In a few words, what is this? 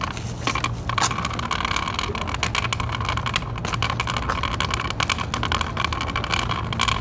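vacuum pump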